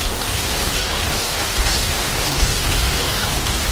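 Steady rain: a soft, even hiss with many small scattered drop ticks.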